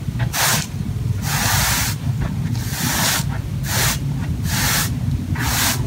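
A series of about seven short, faint hisses, each under a second long and roughly a second apart, over a steady low hum.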